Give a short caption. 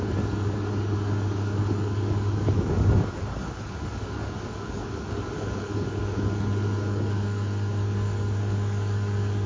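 Gheenoe's outboard motor running steadily at speed, a constant hum with a steady drone.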